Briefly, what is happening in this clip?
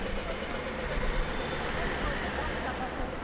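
Busy city street: car traffic running at an intersection, with voices of people walking nearby.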